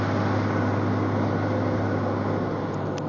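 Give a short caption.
A medium box truck approaching along the road, passing close by and driving away: its engine grows louder, drops in pitch as it goes past and slowly fades.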